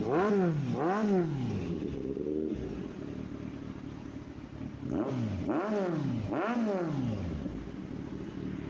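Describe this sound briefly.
Kawasaki Ninja 1000's inline-four engine, breathing through a full-system Austin Racing exhaust, revved again and again at standstill. Each blip rises and falls in pitch.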